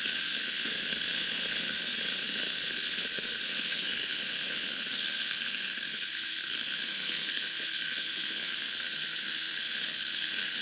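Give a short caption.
Paramotor engine and propeller running steadily in flight, with a high steady whine over the engine noise.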